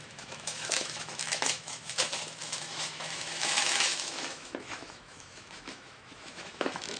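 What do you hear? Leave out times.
A crinkly covering sheet peeled back and pulled off a dresser top coated with paint stripper, giving irregular tearing, crumpling rustles.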